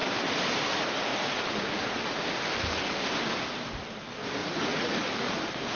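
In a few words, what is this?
plastic bags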